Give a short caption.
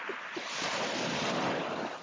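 Small surf waves breaking and washing up the shore, rising and falling in three swells, with light splashes of a child wading through the shallows.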